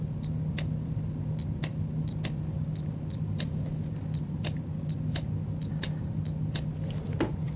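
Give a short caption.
Olympus OM-D E-M1 Mark III shutter firing single frames again and again at irregular intervals, a couple dozen clicks, over a steady low hum.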